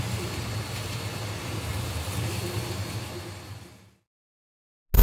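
Steady background hiss with a low hum, fading out about three and a half seconds in. After a moment of silence, a loud, short burst of sound starts near the end.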